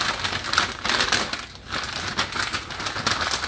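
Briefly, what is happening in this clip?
Pink butcher paper crinkling and rustling as it is folded and tucked around a brisket by hand.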